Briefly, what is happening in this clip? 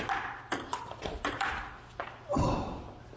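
Table tennis rally.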